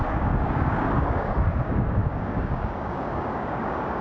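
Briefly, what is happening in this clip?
Motorway traffic passing: lorries and cars going by with a steady rumble of tyres and engines, swelling several times as vehicles pass close.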